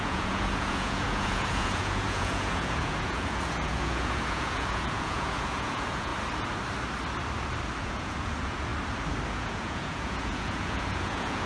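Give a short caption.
Steady traffic noise and station hum, with an electric train rolling slowly in toward the platform, its low rumble swelling a little now and then.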